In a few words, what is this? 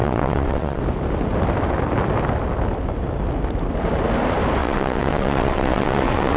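wind noise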